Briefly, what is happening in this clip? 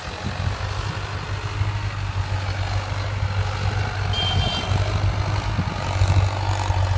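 Mahindra Arjun Novo tractor's diesel engine running steadily under load while driving a rotavator through the soil, growing louder as the tractor comes closer.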